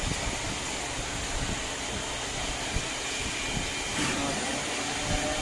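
CNC machine running with steady mechanical noise. About four seconds in there is a click, then a whine that rises slowly in pitch.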